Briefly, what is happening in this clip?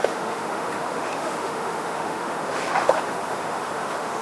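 Small waves lapping against shore rocks.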